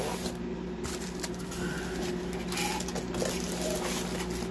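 A long cardboard kit box and its contents being handled and pushed back together: light rustling, small scrapes and taps, over a steady low hum.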